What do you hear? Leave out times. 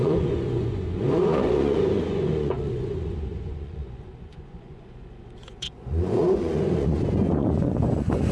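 Dodge Challenger SRT8's 6.1-litre Hemi V8 idling and being revved in three bursts, each rising and falling back to idle.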